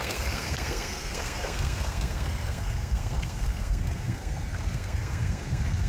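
Steady outdoor noise of choppy water rippling and lapping, with a constant low rumble underneath.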